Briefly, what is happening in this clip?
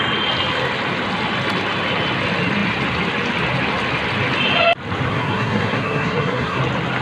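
Pan of prawn curry simmering on an induction cooktop: a steady bubbling hiss.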